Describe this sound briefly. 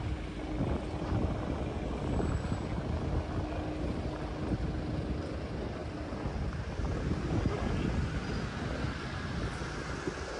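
City street ambience: road traffic running past.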